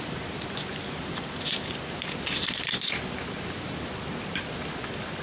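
Clear jelly slime being worked out of a rigid plastic container: scattered small clicks, then a quick run of crackling, sticky clicks about two and a half seconds in as the slime comes free of the plastic.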